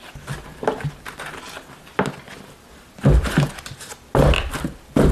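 Paperback books being handled in a cardboard box: a scatter of soft knocks and thuds as copies are set down and squared up against each other, with two louder thumps about three and a half and four and a half seconds in.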